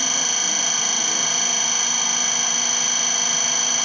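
A steady high-pitched electrical whine made of several held tones, unchanging throughout.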